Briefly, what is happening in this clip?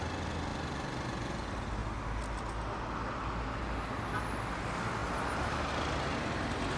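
City street traffic.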